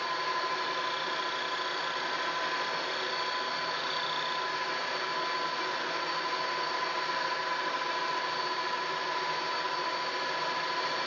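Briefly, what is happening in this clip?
Milling machine running a small end mill into a metal pommel block.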